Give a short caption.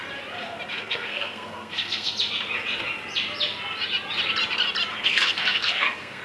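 A flock of budgerigars chirping and chattering.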